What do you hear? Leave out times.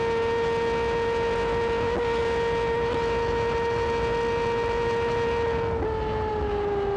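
Suzuki GSX-R1000R's inline-four engine running at high revs at speed, with wind rush underneath.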